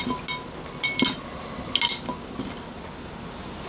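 RGB LED pixel modules dropped into a drinking glass of water, clinking against the glass like ice cubes: four ringing clinks within the first two seconds.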